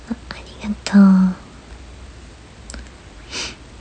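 A woman's soft, wordless vocal sounds: a few short hums about a second in, then a breathy whisper-like exhale near the end, with a faint click in between.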